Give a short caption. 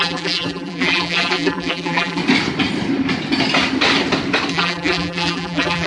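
Freight train wagons (boxcars and covered grain hoppers) rolling past, their steel wheels clattering over the rail joints in a continuous, irregular stream of clicks and knocks over a steady rumble.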